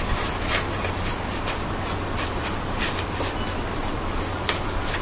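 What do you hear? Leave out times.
Small parts from a vintage calculator keypad being handled on a workbench: faint, irregular light clicks and scratches.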